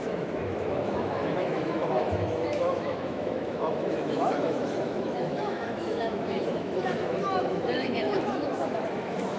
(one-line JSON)
{"title": "Brussel, Belgium - The restaurants street", "date": "2018-08-25 13:30:00", "description": "Walking into the narrow 'rue des Bouchers', where every house is a restaurant, and where every restaurant is a tourist trap ! At the end of the walk, after the Delirium bar, the Jeanneke Pis, a small baby pissing, but this time it's a girl ! Sound of tourists, clients in the bar and a small dog.", "latitude": "50.85", "longitude": "4.35", "altitude": "23", "timezone": "GMT+1"}